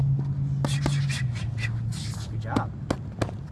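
Boxing gloves smacking leather focus mitts: about six sharp separate hits, with a quick run of the loudest ones near the end.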